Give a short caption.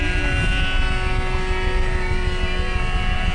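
Fox .45 two-stroke glow engine of a model airplane running at high revs in flight, a distant engine note holding a steady pitch.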